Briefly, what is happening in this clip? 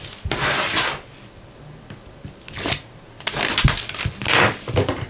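Release liners being peeled off strips of double-sided tape on a clipboard board: a series of short tearing peels with quiet gaps between them.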